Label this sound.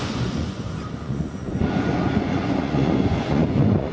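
electric locomotive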